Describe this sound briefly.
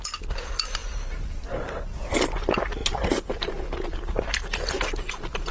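Close-up eating sounds: a person chewing and biting food, with many short clinks of chopsticks against a glass bowl.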